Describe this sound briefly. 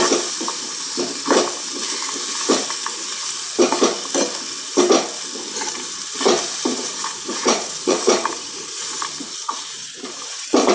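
A spoon stirring and scraping a pan of dates, cashews, raisins and chopped cherries frying over the heat.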